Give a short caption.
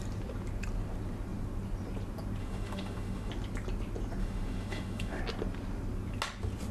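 Mukbang eating sounds over a steady low hum: sauce-covered hands handling crab and other seafood.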